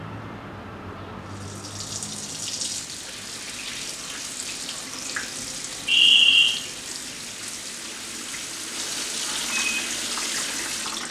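Water running from a brass faucet onto sour cherries in a woven basket, rinsing them: a steady splashing hiss that starts about a second in and runs until near the end. A short high chirp about midway is the loudest sound.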